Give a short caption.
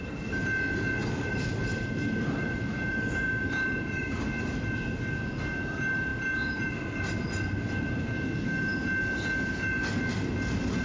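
Double-stack intermodal container train rolling past on well cars, a steady rumble of wheels on the rails.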